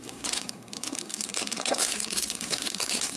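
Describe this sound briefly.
Clear plastic wrapper on a pack of trading cards crinkling and tearing as it is peeled off by hand, in a dense run of crackles with a few sharper snaps. Shortly before, a cardboard box is handled as its flaps are opened.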